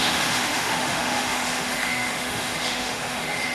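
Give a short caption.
Hino 700 tractor unit's diesel engine running at a distance with a steady low hum as the truck slowly reverses its container trailer onto a weighbridge.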